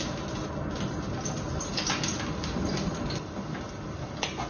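Olive oil heating in a frying pan, sizzling with a steady hiss and many small crackles. Sliced king oyster mushrooms go into the pan near the end.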